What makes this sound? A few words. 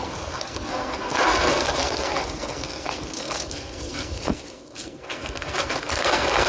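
ladle stirring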